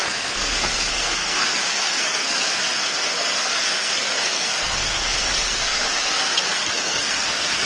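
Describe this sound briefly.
Steady rushing noise of running water.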